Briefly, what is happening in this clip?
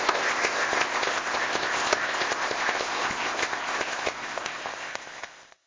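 Audience applauding.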